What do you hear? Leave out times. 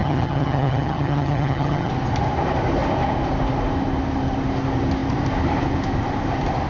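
Interior of an electric commuter train running at speed: steady rumble of wheels on the rails.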